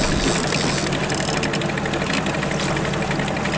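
Electric downrigger motor whirring steadily with fine rapid ticking as the weight is run to a new depth, over the steady hum of the boat's engine.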